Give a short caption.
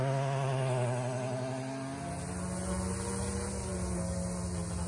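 Power lawn edger running steadily while it cuts a bed edge into sandy soil.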